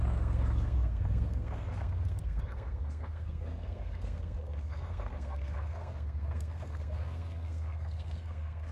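Argo 8x8 amphibious ATV engine running steadily as the tracked machine drives along the trail, a little louder in the first two seconds. Light crackling and clicking from the tracks and brush sits over the engine hum.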